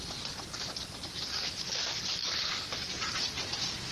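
Shovels being driven into packed snow to probe for a buried body, giving irregular soft crunches over a steady hiss, a little louder about two seconds in.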